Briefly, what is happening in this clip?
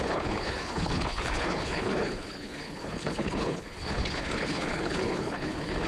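Mountain bike ridden fast down a dirt trail: tyre noise on the packed dirt with frequent knocks and rattles from the bike over bumps, easing off briefly a couple of times.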